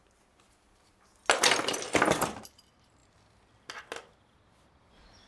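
A loud clatter of small hard objects tumbling onto a wooden desk for about a second, as a balanced tower of books, pencils and small tins collapses. Two light knocks follow a couple of seconds later.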